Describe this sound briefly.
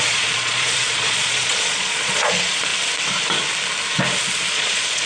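Sautéed vegetables sizzling in a pot while a plastic spoon stirs flour into them for a roux.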